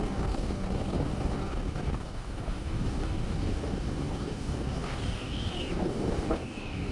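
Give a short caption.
Motorcycle engine running at road speed, with wind rushing over the helmet-mounted microphone.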